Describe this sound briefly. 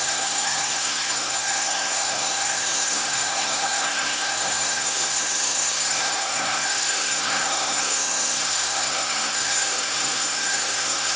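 Electric HawkForce paint spray gun running steadily as it sprays ceiling paint: a motor whine over a strong airy hiss.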